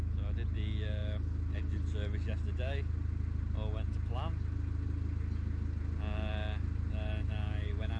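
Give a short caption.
A narrowboat's diesel engine runs steadily under way, an even, deep drone with no change in revs. A man's voice comes in snatches over it.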